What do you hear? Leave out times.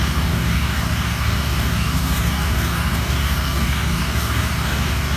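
Engine running steadily at idle with a constant low hum, the motor of the power sprayer pumping termite treatment through the hose.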